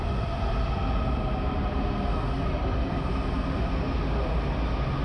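Washington Metro railcars running past the platform in an underground station: a loud, steady rumble of wheels and running gear with a faint whine above it.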